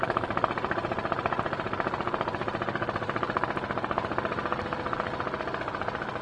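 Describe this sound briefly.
A sailboat's engine runs steadily as the boat motors past, a sound with several held tones.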